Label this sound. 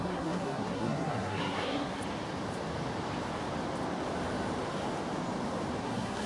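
traffic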